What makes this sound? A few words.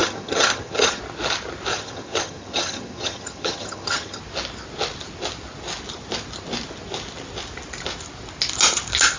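chewing food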